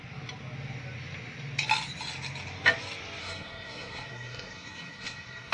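Cooking oil poured from a steel tumbler into a hot nonstick frying pan, with three sharp metal clinks of kitchenware, the loudest about halfway through, over a steady low hum.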